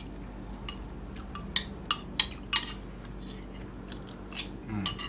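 A metal spoon clinking and scraping against a bowl as food is scooped up, with a quick run of four sharp clinks in the middle.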